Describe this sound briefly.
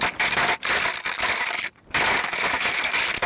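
Loud crackling and scraping of twigs, branches and dry leaves against the foam fuselage of a Phoenix 1600 RC glider and its onboard camera as the crashed plane falls through a tree into leaf litter.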